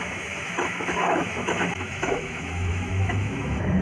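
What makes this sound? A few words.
spatula and pan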